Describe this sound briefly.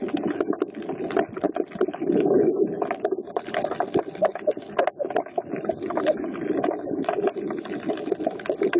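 Underwater ambience over a coral reef, recorded underwater: a dense, irregular crackle of sharp clicks over a steady low hum.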